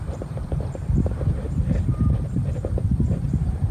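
Low rumble with irregular thumps on the microphone, growing louder about a second in. Faint, short, high bird chirps come through above it.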